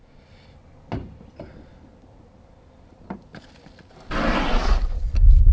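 Wind buffeting the microphone: a loud, rumbling gust comes in about three quarters of the way through, after a few faint knocks and clicks.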